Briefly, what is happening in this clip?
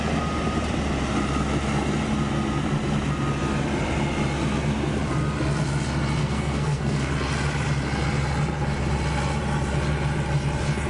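CAT D5K2 XL crawler dozer's diesel engine running steadily under load while it pushes dirt.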